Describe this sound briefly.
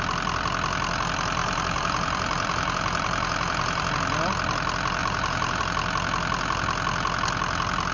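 Ford 6.0 Power Stroke V8 turbo diesel idling steadily, with an even, fast diesel clatter, heard up close in the open engine bay.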